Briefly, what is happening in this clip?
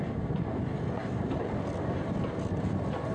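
Peppercorn A1 Pacific steam locomotive 60163 Tornado working slowly past.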